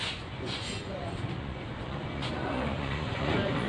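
Indistinct background voices over a low, steady mechanical rumble, with a few sharp knocks.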